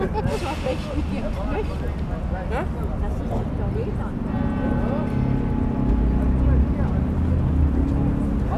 Innsbruck, vogelweide, Waltherpark, Österreich - Frühling im Waltherpark/vogelweide
walther, park, vogel, weide, leise musik, jogger, reden, lachen, husten, fahrradweg, fahrradketten, gitarre, singen, glocken, käfiggeräusch, fußball gegen gitter, waltherpark, vogelweide, fm vogel, bird lab mapping waltherpark realities experiment III, soundscapes, wiese, parkfeelin, tyrol, austria, anpruggen, st.